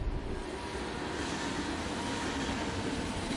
Electric train 01
Electric train leaves train station.